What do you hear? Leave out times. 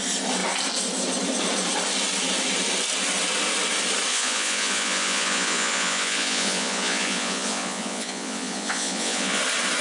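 Steady whirring and hissing of bakery machinery, from a motor-driven paddle mixer stirring batter in a stainless steel tank and a wafer-baking press at work.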